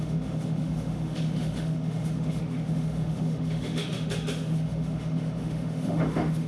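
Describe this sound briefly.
Air fryer running with a steady low hum while it cooks, with a few light knocks and clinks of kitchen items being handled.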